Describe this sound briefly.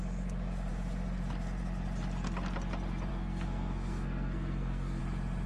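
Mahindra 1626 compact tractor's three-cylinder diesel engine running steadily while working the backhoe, with a few faint knocks.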